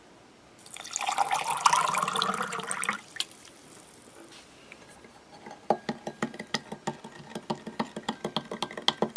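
Water poured into a drinking glass over powdered drink crystals for about two seconds. Then a spoon stirs the drink, clinking quickly and repeatedly against the glass with a faint ring, followed by a couple of taps near the end.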